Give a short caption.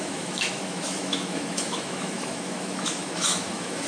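A person eating with wet chewing and lip-smacking sounds, with scattered short sharp clicks.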